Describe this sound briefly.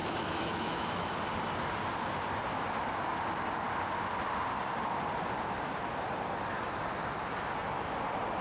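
Airbus A340-300's four CFM56 turbofan engines at approach power as the airliner flies low past on final approach.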